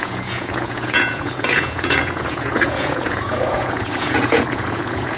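Chicken curry simmering in a pan, with irregular sharp pops and clicks over a steady low hum.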